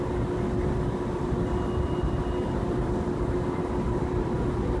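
Steady background rumble of a subway station platform with a constant low hum, while no train passes.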